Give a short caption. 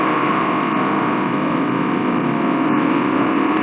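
Steady low hum and hiss with no distinct events: the background noise of a webcam microphone.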